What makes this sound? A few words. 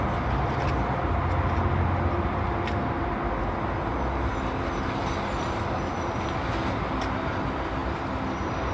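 traffic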